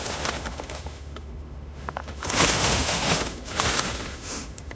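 Plastic garbage bags and wrappings rustling and crinkling as they are shifted by hand, in irregular bursts with a louder stretch a little past halfway.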